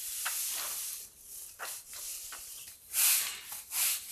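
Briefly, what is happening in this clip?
Push broom sweeping spilled grain feed across a concrete floor in a series of swishing, scraping strokes.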